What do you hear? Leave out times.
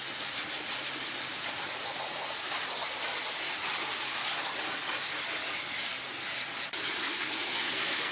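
Pressure-washer jet spraying water onto a television's circuit board and plastic cabinet, a steady hiss with the machine's motor humming underneath.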